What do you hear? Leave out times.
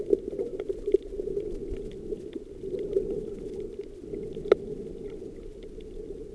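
Muffled underwater sound picked up by a snorkelling camera: a steady, dull watery rush, broken by scattered sharp clicks.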